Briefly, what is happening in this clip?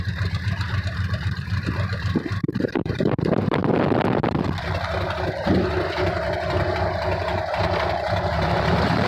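Cessna Skymaster's exposed, air-cooled front piston engine running with the propeller turning while taxiing.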